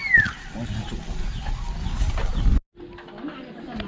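A single bird call near the start, one whistled note that rises slightly and then falls, over a low background rumble. The sound drops out abruptly near the end, and a steady low hum follows.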